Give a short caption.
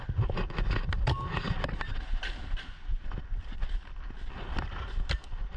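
Close handling noise from a paintball player's body and gear rubbing against the camera: clothing rustling and scraping over a steady low rumble, with many sharp clicks and knocks at irregular intervals.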